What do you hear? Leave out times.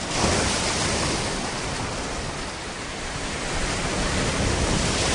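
Sea waves washing on a shore.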